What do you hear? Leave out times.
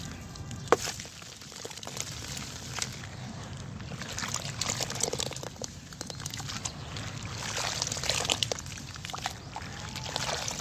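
Hands squeezing and crumbling wet sand-cement lumps in a basin of water: gritty crackles, drips and sloshing water.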